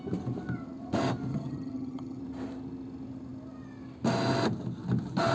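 Epson ink-tank inkjet printer running a photocopy job: a low steady hum with a few soft clicks, then two short, louder mechanical whirring bursts, a little over three and a half seconds in and again near the end.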